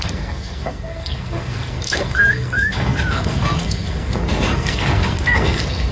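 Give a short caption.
Young puppies whimpering and squeaking in short, high calls.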